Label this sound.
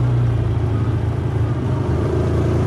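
scooter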